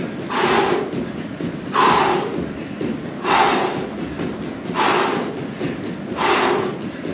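A man breathing hard from exertion in a boxing round: five heavy breaths, one about every second and a half.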